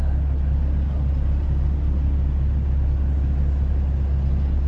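Steady low engine hum from a tender boat lying alongside a cruise ship's hull.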